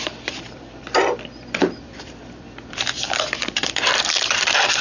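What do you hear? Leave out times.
A trading-card pack wrapper being torn open and crinkled in the hands.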